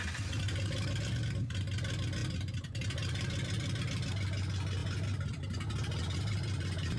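Mercury Grand Marquis V8 engine running steadily with a low hum, lubricated with personal lubricant jelly instead of motor oil. The engine comes in suddenly right at the start.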